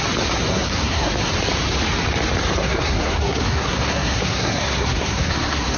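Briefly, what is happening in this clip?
Heavy downpour: rain pouring steadily in a dense hiss.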